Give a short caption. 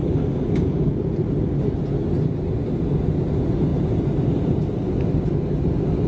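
Steady low rumble of engine and airflow noise inside the cabin of an Airbus A320-214 descending on approach, with a few faint clicks.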